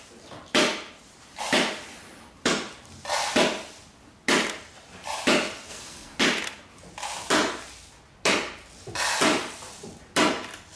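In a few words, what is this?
knocking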